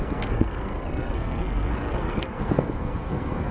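Steady low rumble of a moving open-top tour bus, with wind buffeting the microphone.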